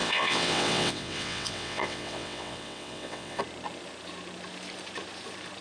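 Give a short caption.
Sharp metallic clicks and scrapes of steel pliers working against the metal housing of an old Makita 1800 electric planer.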